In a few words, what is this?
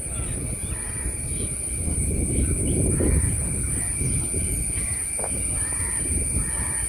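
crow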